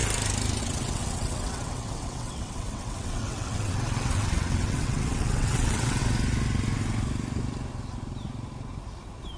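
Motorcycles passing on a wet road, with a steady low engine rumble that swells to its loudest around the middle and fades away near the end.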